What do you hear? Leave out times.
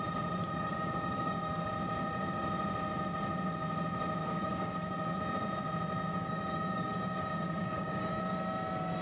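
Bell 206 JetRanger heard from on board, running on the ground: the Allison 250 turboshaft's steady high whine over the dense low rumble of the turning rotor.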